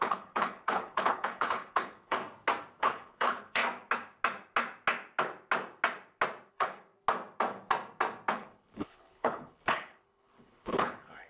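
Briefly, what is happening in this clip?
Rubber mallet knocking on the pine boards of a wooden bed frame.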